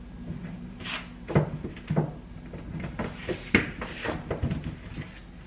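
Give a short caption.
Paperback books being set down, shifted and straightened on a wall-mounted book stack: a run of soft knocks and taps with light paper scuffs.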